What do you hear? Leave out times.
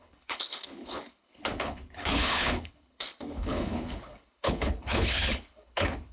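Small cordless drill/driver backing screws out of a sheet-metal chassis plate, its motor running in a string of short bursts, about fifteen in all, with brief pauses between screws.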